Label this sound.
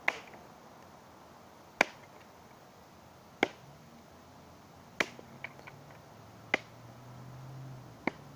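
stick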